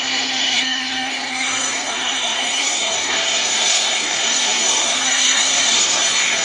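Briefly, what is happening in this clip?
Jet engine noise.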